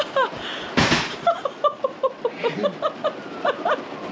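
Excited laughter in a quick run of short ha-ha's, after a single short bang about a second in.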